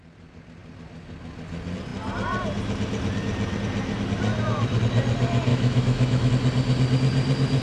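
Altered farm pulling tractor's engine running at the line, hooked to the sled, fading in from silence and growing louder, with a steady low pulsing beat and a faint rising whine near the end.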